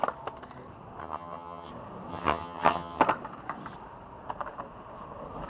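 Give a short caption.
Skateboard wheels rolling on concrete, with many sharp wooden clacks of the board being popped, landing, and striking the concrete ledge over several attempts at a trick.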